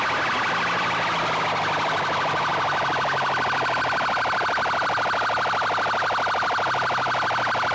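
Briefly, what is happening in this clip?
A stack of horn loudspeakers blasting a very loud, harsh siren-like wail without a break.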